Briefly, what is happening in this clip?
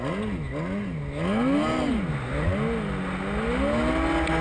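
Yamaha Apex snowmobile's four-cylinder four-stroke engine under hard throttle lifting the skis.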